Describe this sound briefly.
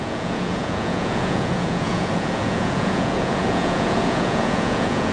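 Vintage New York City subway cars (SMEE type) in an underground station: a steady rumble and hum of the train's motors and equipment, with some clacking of wheels.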